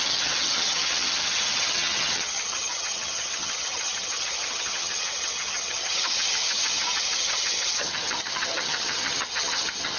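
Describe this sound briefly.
Steam locomotives, led by LMS Black Five 44871, drawing a train in with a steady loud hiss of steam over the low rumble of the train.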